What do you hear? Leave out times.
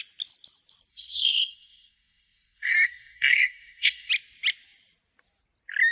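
Chalk-browed mockingbird (sabiá-do-campo) singing: long phrases of varied notes, many given as quick repeated runs, broken by a few short pauses.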